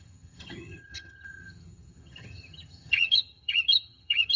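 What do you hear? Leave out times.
Ashy tailorbird (prenjak) calling.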